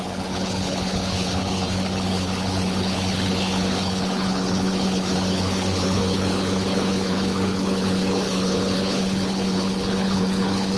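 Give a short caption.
DeWalt 20V brushless self-propelled cordless lawn mower running: a steady electric whir and hum from its motor and spinning blade.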